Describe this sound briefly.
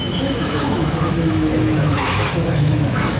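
Steady dining-room noise from people eating at a table: indistinct voices with scattered short clinks and rustles over a low rumble.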